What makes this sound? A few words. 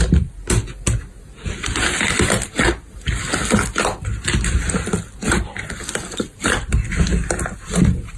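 slime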